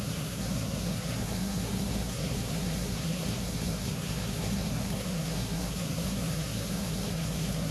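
OMC 3.8-litre V6 marine engine with Holley Sniper EFI running steadily at cruising speed, about 3,300 to 3,400 rpm, while the boat is under way. The drone holds one steady pitch throughout, with an even hiss over it.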